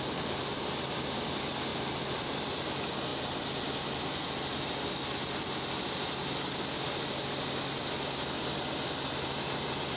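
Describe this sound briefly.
Helicopter engine and rotor noise heard from inside the cabin in flight: a loud, steady drone with a constant low hum underneath.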